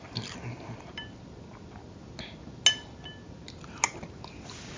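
Metal spoon clinking against a glass cereal bowl several times, the loudest strike about three seconds in with a brief ringing note, and faint chewing between.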